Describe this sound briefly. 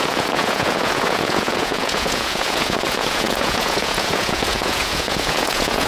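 Steady heavy rain falling and pattering on surfaces, with scattered sharper drop hits.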